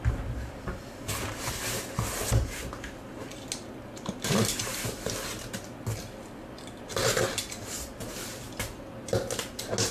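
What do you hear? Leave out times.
Sealed cardboard case being opened by hand: packing tape slit and the flaps pulled back, with irregular scraping, rustling and knocks of cardboard, and the boxes inside bumping.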